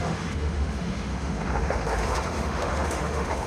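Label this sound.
water pouring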